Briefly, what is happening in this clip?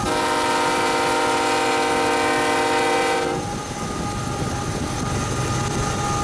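Diesel freight locomotive horn sounding the grade-crossing signal: two long blasts, one short and a final long, over the steady rumble and clatter of a long freight train of hopper cars rolling by.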